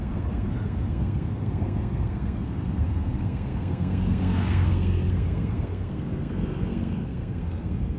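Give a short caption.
City street traffic noise: a steady low rumble of passing cars.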